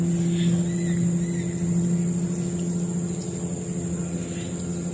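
Insects droning steadily at a high pitch, over a steady low hum.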